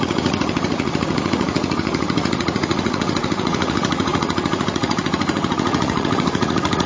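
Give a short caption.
Small single-cylinder diesel engines of mini paddy tillers running steadily under load, a rapid, even knocking chug.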